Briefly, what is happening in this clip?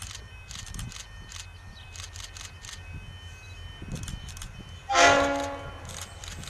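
A pair of Victorian C class EMD diesel-electric locomotives approach and pass at the head of a passenger train.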